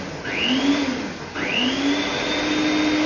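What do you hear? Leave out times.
Electric hand mixer beating cake batter.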